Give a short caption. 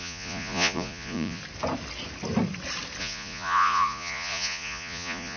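Pigs in a steel crate giving a few short, soft grunts.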